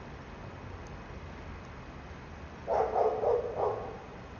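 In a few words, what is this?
dog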